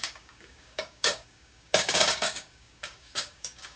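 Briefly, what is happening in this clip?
Clear plastic food containers and produce being handled and set down on a stone countertop: an irregular run of sharp clicks, knocks and rattles with quiet gaps between.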